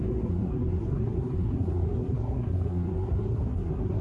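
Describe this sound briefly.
Steady drone of a pickup truck driving at highway speed, heard from inside the cab: engine and road noise with a steady hum.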